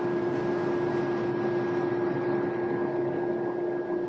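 Wire-brushing machine running with its dust extraction: a steady machine noise with a held hum, easing off slightly near the end.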